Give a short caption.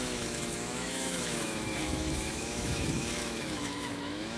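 Small engine of grass-cutting equipment running under load, its pitch rising and falling as it works through the grass.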